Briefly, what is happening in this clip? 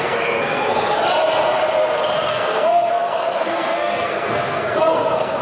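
Basketball bouncing on a gym's hardwood floor during play, among many overlapping voices of players and onlookers, echoing in a large hall.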